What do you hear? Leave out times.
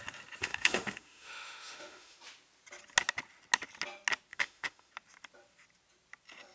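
Irregular knocks, clicks and clatter of hand tools and parts being handled at a workbench.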